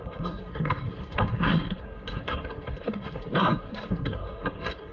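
Pieces of chocolate bar being dropped into a stainless steel pot and handled in it: an irregular run of small clicks and knocks, with a few louder knocks about one and a half seconds in and again past halfway.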